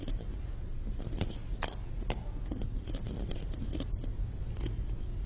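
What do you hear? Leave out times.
Two golf balls rolled around together in one palm, clicking and rubbing against each other in short, irregular clacks over a low steady hum.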